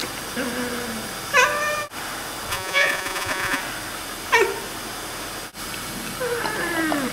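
Oriental cat chirping and chattering at birds: four short, sharp calls that drop in pitch, then a longer, wavering meow near the end.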